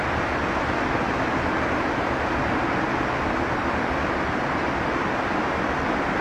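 Vehicle forcing its way through deep snowdrifts: a steady rushing noise of its engine and the snow it throws up, without a break.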